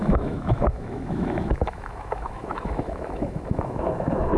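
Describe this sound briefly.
Water heard through a camera held under the surface: muffled gurgling and sloshing with many short, irregular clicks and knocks.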